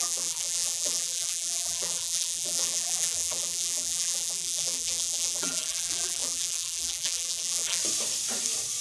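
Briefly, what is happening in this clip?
Tripe and onions sizzling as they dry-fry in a pan on a gas burner, with a wooden spoon scraping and knocking against the pan as it is stirred.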